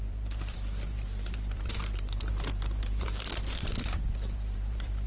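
Paper and plastic food bags rustling and crinkling as they are handled, in scattered bursts that are loudest about four seconds in, over a steady low electrical hum.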